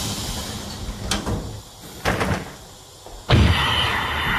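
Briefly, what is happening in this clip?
Lift's sliding doors working: a few faint clicks.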